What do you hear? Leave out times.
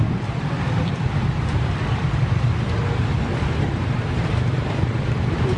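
Steady background drone: a low hum under an even hiss, holding level throughout.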